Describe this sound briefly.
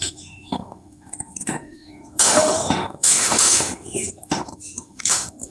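Metal spoon scraping and clinking against a metal cooking pan while stirring marinated mutton.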